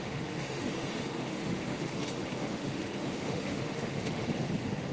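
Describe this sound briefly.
A motor scooter's engine running as it rides along the road, with road noise heard from the pillion seat.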